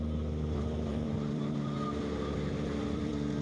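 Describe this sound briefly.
A ship's engine running with a steady, even hum.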